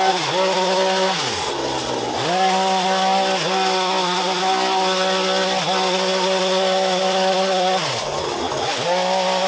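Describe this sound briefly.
Chainsaw cutting bamboo canes near the ground, its motor running at a steady high pitch. Several times the pitch drops sharply and swings back up as the throttle eases between cuts.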